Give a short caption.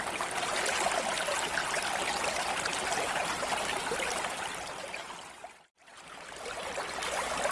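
Water ambience of steady flowing, trickling water noise.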